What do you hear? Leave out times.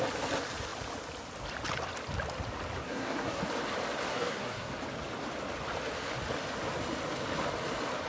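Small Gulf of Mexico waves washing up over sand and around low rocks at the shoreline and draining back: a steady hiss of surf that swells and eases as each wave comes in.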